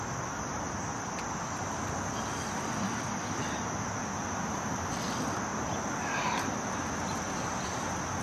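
A steady, high-pitched chorus of insects droning without a break, over a low background hiss.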